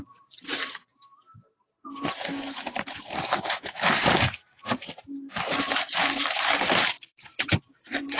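Foil wrappers of 2017 Topps Update baseball card packs being torn open and crinkled, in several bursts of a second or two each.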